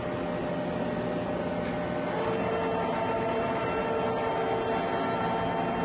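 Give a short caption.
Doosan VCF-850LRS II five-axis machining center running with a steady machine hum.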